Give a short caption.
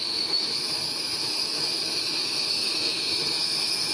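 Sboly electric conical burr coffee grinder grinding beans.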